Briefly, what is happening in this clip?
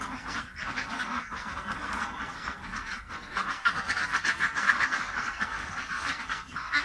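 A flock of domestic ducks quacking without pause, many calls overlapping.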